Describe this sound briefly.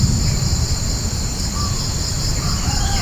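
Steady, pulsing high-pitched insect chorus with a low background rumble, and faint short calls now and then.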